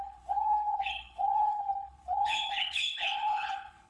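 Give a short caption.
Male diamond dove cooing.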